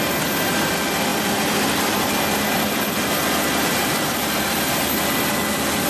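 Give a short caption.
Claas Lexion 7500 Terra Trac combine harvester running under load while threshing soybeans: a steady engine and machinery drone with a constant hum.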